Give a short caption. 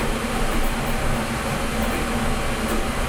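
Qidi Q1 Pro CoreXY 3D printer printing at high speed: its cooling fans whir steadily while the stepper motors hum in low tones that shift and come and go as the print head moves. It is heard with the front door open.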